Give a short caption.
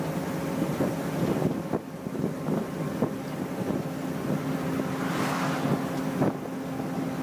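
1928 Graham Brothers truck driving down the road: the engine and drivetrain run steadily with a tone that drifts slowly lower, heard from the open cab with wind buffeting the microphone and occasional knocks and rattles from the body.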